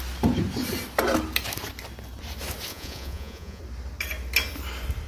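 Scattered metal clinks and knocks as a soda-machine CO2 regulator and its parts are handled and worked on, over a steady low hum.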